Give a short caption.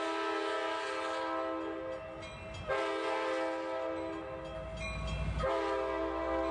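Amtrak California EMD F59PHI passenger locomotive sounding its multi-chime air horn in a run of about five long blasts with brief breaks as it approaches and passes.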